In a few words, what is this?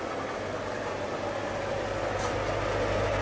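air blower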